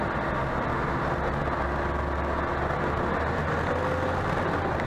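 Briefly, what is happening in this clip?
Engine and road noise of a city BRT bus under way, heard from inside the cabin as a steady low rumble.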